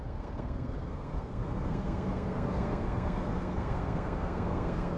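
BMW G310 GS single-cylinder engine running on the move, with wind and road noise; from about one and a half seconds in its note holds steady as the bike cruises.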